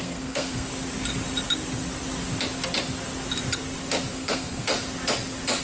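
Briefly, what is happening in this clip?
Small hammer tapping on a steel bolt held against a shaft seal, driving the seal evenly into its bore in a gearbox housing.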